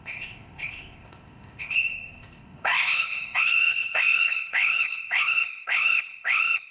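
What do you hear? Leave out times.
Alexandrine parakeet calling. A few short whistles come first.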